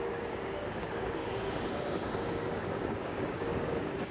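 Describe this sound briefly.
Road noise from a vehicle driving along a road: steady engine and tyre noise with a low hum.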